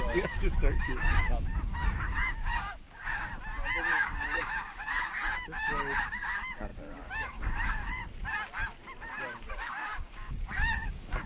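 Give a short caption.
A large flock of snow geese calling overhead: many high, overlapping honks and yelps all at once, with no break, under a low rumble of wind on the microphone.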